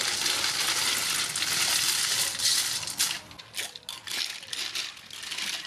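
Small snails in their shells pouring from a metal colander into a pot of hot water, a dense clattering rattle of shells for about three and a half seconds. After that, shorter bursts of shells clicking against each other and the pot as they are stirred.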